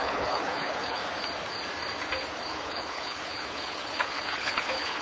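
Crickets chirping in a high, even, rapid pulse over a faint outdoor hiss, with a few light ticks near the end.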